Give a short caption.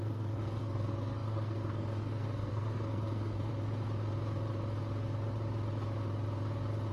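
A steady, unbroken low machine drone, like a motor running continuously at constant speed, with a faint click or two.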